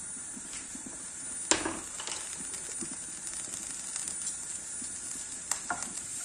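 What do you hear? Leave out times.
Diced onion and pancetta frying in olive oil in a nonstick pan, stirred with a wooden spatula.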